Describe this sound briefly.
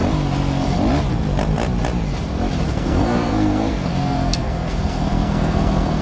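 Motorcycle engine running and being revved, its pitch rising and falling several times.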